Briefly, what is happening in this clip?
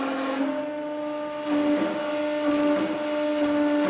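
Hydraulic press running as it loads a steel cylinder up toward 80 tons.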